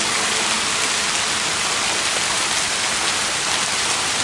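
Steady rain falling, an even hiss with no rhythm or tone to it.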